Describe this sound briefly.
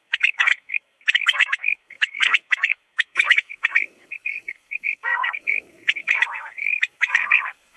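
Quail (batair) calling.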